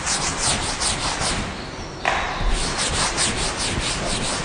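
Duster wiping a classroom board in quick, even back-and-forth strokes, about five a second, with a brief pause about one and a half seconds in: the board being cleared.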